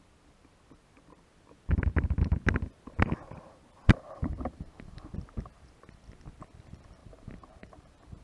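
Underwater knocks and rumbles picked up by a camera mounted on a speargun during a freedive descent. A dense cluster of low knocks comes about two seconds in, then a single sharp click, then scattered softer clicks and rumbles.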